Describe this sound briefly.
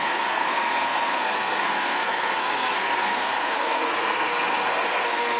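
Giddings & Lewis 5-inch CNC horizontal boring mill running under power: a steady mechanical hum and hiss with several high, steady whining tones from its drive.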